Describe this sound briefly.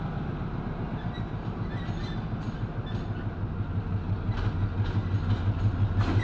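Sri Lanka Railways Class M6 diesel locomotive's engine running, a steady low throb that grows louder.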